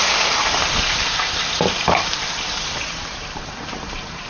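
Potatoes sizzling in hot fat in a cazuela just after going in, the sizzle fading steadily as it settles. Two light clicks about one and a half seconds in.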